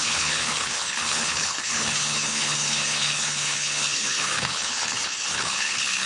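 Corded reciprocating saw running steadily, its blade sawing back and forth through the metal end of a microwave magnetron.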